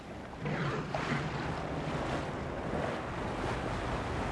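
Sea waves washing and wind buffeting the microphone on open water, swelling about half a second in, with a faint low hum of a boat's motor underneath.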